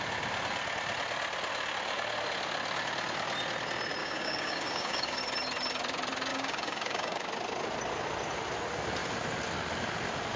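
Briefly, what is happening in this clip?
A line of vintage tractors driving past close by one after another, their engines running steadily, with cars following behind them.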